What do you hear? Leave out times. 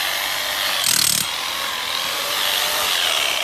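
Corded electric hammer with a chisel bit, hammering into soil and roots to dig out a bamboo shoot.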